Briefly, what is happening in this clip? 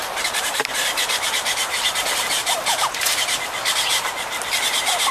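Birds calling outdoors: a few short rising chirps scattered through, over a steady background hiss.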